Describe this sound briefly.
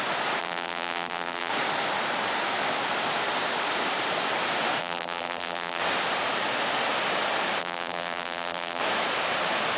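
The Savegre River's rushing white water, a steady even hiss with faint high bird chirps over it.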